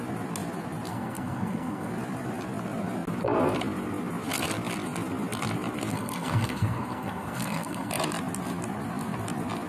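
Thick chocolate cake batter dropping into a paper-lined baking tin and a silicone spatula scraping and spreading it over the paper, in soft wet squishes and scrapes, with one sharp knock a little before the middle.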